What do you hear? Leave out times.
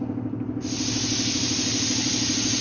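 Gravity-feed air spray gun hissing as it sprays paint onto a boat hull.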